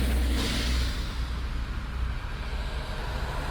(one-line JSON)
{"title": "refrath, lustheide, nasse fahrbahn", "description": "strassenverkehr auf nasser strasse, morgens\nsoundmap nrw:\nsocial ambiences/ listen to the people - in & outdoor nearfield recording", "latitude": "50.95", "longitude": "7.11", "altitude": "69", "timezone": "GMT+1"}